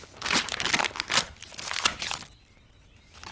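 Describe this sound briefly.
Paper being torn and crumpled by hand.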